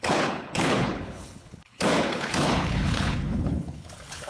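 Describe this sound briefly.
Rock blasts set off under rubber blast mats with emulsion explosive and non-electric detonators.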